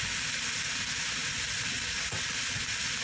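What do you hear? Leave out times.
Skillet of oil, spices, green onions and cilantro stems with a little water sizzling steadily on the stove, easing off slightly over time.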